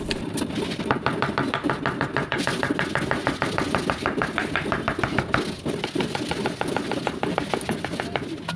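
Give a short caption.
A small knife scraping the peel off a taro root.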